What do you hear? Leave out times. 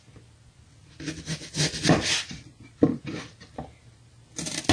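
Kitchen knife cutting through an onion on a cutting board, in irregular strokes with crisp crunches and knocks of the blade on the board. The knife is one its owner says needs sharpening.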